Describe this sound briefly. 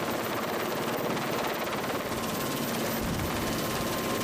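A vehicle engine running steadily with an even hum.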